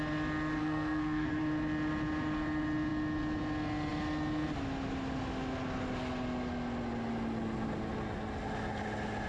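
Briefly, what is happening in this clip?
Aprilia SR 50 scooter's 50cc two-stroke engine through a LeoVince TT aftermarket exhaust, ridden under throttle. The engine holds a high, steady pitch.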